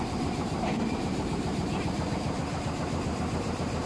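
Frame saw machine running with a steady low mechanical drone, with a light knock about a second in.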